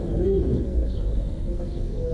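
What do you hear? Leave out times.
Outdoor ambience: a steady low rumble with a few faint, short calls scattered through it.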